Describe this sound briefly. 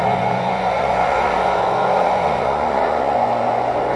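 Northrock XC00 fat bike's wide tires rolling through fresh, unpacked snow.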